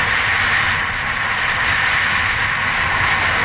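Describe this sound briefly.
Wind rushing over the microphone of a camera on a moving bicycle, with a low rumble of tyres rolling on cracked asphalt.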